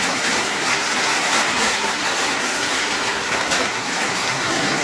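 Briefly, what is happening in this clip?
Heavy rain falling steadily: a dense, even hiss made of many small drop impacts.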